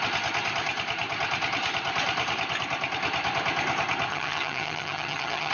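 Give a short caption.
Portable concrete mixer's small single-cylinder engine running steadily at a constant speed, with a rapid even pulse.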